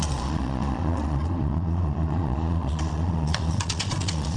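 Airsoft gunfire: a single sharp crack near the start, then a quick string of about eight sharp cracks about three and a half seconds in, over a steady low rumble.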